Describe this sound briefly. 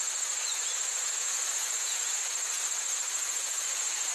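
Insects trilling: a steady, high-pitched, finely pulsing chirr, with a few faint short chirps now and then.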